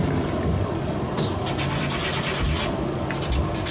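An eraser and then a folded cotton pad rubbing over pastel-coloured drawing paper. The scrubbing comes in a spell from about one and a half seconds in to nearly three, and again in a shorter spell near the end.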